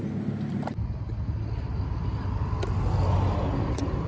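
Land Rover Freelander TD4's four-cylinder turbodiesel engine idling steadily, heard close in the open engine bay. About a second in the sound changes abruptly to a rougher, noisier rumble.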